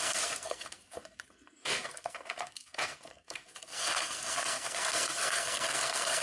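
Hand crank of a Tyco Doctor Dreadful Ice Scream Machine being turned: rasping plastic scraping as the frozen mix is scraped off the drum, with many small clicks and a sharp click about one and a half seconds in from the plastic gears slipping out of mesh.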